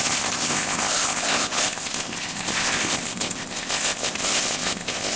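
Plastic instant ramen noodle packet crinkling continuously as hands squeeze and work it, a dense run of crisp crackles.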